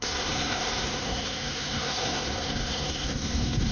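Angle grinder running against the edge of a flat steel bar, a steady grinding hiss with a constant whine, deburring the cut edge. It starts abruptly a moment in.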